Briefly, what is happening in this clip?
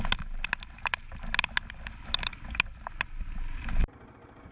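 Royal Enfield Himalayan ridden over a wet, rocky trail: a low engine and wind rumble under a dense clatter of knocks and rattles as the bike jolts over stones.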